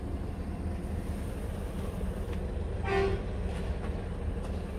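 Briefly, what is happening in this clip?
Scania R truck's diesel engine idling steadily, heard from inside the cab.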